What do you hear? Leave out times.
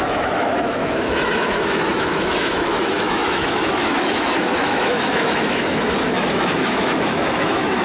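L-39 Albatros jet trainers' turbofan engines: loud, steady jet noise as the aircraft fly a display manoeuvre overhead.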